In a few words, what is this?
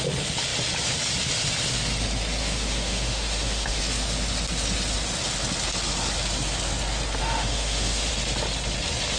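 sizzling sausages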